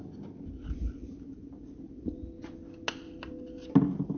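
Light clicks and rustling as a metal fuel rail with its fuel injectors is handled over shop towels, with one sharper click just past three seconds in. A faint steady hum comes in about two seconds in and stops about four seconds in, with a brief louder low sound at that moment.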